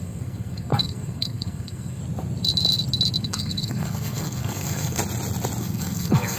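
Insects chirping in short high pulses, briefly denser about two and a half seconds in, over a few sharp clicks and rustling from hands handling fishing tackle.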